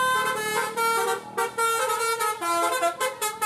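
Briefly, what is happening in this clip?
A tour bus's basuri telolet horn plays a quick tune: a run of short horn notes stepping up and down, one after another.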